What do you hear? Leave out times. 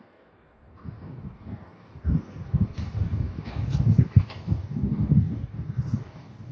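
Plastic frames of a motorcycle foam air filter being handled and pressed together around the oiled foam element, giving soft irregular knocks, rubbing and a few sharper clicks as the frames snap into place.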